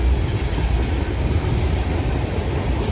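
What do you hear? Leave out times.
Freight cars (gondolas, hoppers and a tank car) rolling past close by: a steady loud rumble of steel wheels on rail with clacking over the rail joints and a few brief high wheel squeals.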